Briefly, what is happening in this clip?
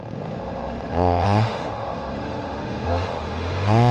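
Two-stroke gas chainsaw bucking an oak log into blocks.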